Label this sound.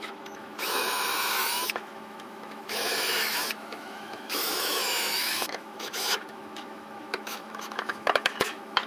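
cordless drill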